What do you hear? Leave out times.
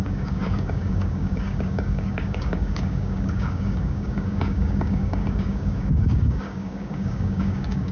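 Apple Pencil tip scratching and tapping across a matte screen protector on an iPad Pro as words are handwritten: many faint scratchy ticks over a steady low hum.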